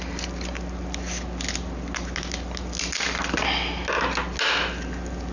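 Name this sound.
crab shell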